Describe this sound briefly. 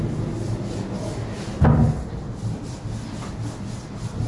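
A whiteboard being wiped clean, a steady dry rubbing across its surface.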